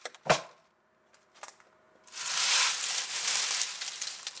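Dry, threshed bean pods crackling and rustling as hands stir and rub them in a sieve, letting the chaff fall through. A few sharp clicks come first, then a continuous crisp rustle from about halfway in.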